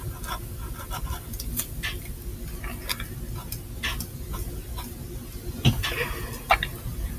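Pencil scratching on paper in short, irregular strokes while sketching, faint throughout. A louder thump comes about two-thirds of the way in, followed shortly by a sharp click.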